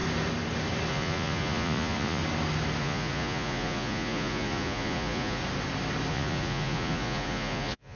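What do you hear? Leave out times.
Steady rushing hiss with a low hum underneath, like a ventilation fan running.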